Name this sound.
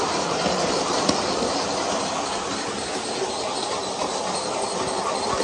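model train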